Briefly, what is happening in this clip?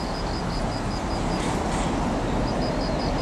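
Distant demolition excavator at work on scrap metal.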